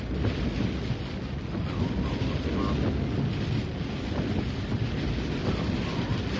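Steady low rumble of a car driving on a wet road in rain, heard inside the cabin: tyre and engine noise mixed with rain on the windshield.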